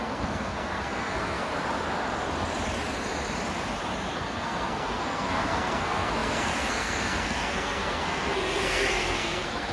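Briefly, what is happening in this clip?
Steady road traffic, with several vehicles swelling past one after another.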